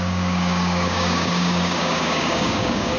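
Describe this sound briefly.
Electric motorcycle's motor running under power while climbing a steep slope, a steady whine that sinks slightly in pitch, over wind and road noise.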